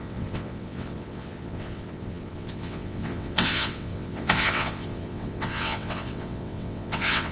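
A wooden spoon and kitchen tongs stirring and tossing spaghetti in a stainless steel sauté pan, heard as four short scraping strokes against the pan in the second half, over a low steady hum.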